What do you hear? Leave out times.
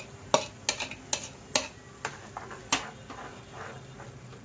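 A spatula scraping and knocking against a nonstick pan, stirring a thick radish-leaf paste into fried onion and tomato, over a light sizzle of the frying mix. About a dozen sharp strokes come in quick succession.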